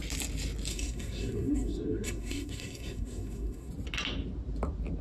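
Toasted sesame seeds crushed between the fingers and sprinkled into a glass measuring cup of soy marinade, a dry crackling rustle. Near the end a wooden-handled spoon goes into the cup to stir and knocks once against the glass.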